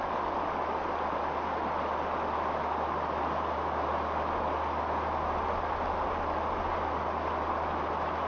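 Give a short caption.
Shallow river rapids rushing over rocks in a steady, even wash of water.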